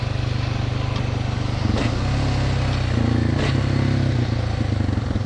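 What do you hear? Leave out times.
ATV (four-wheeler) engine running under way as it is ridden along a rough grass track.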